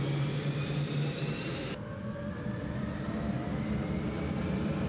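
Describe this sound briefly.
Rolls-Royce Viper 632-41 turbojet running on a test bench, its whine rising in pitch as it spools up, over a steady low rumble.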